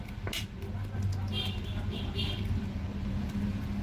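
Handling of a plastic cream tube over a steady low hum: one sharp click about half a second in, then faint rustling a second or so later.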